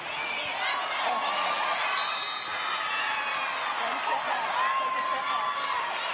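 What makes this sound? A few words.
volleyball game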